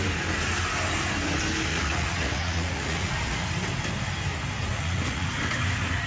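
Steady low rumble of street traffic, with a few light clicks of metal tongs at the fryer.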